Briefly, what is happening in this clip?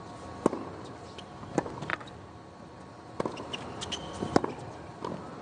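Tennis rally on a hard court.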